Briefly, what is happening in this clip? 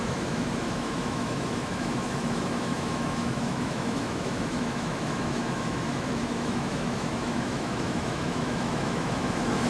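N700-series Shinkansen train running past on a snow-covered track.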